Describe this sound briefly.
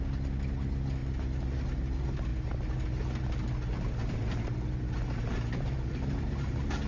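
Polaris RZR XP 1000 side-by-side's parallel-twin engine running steadily under way on a dirt trail.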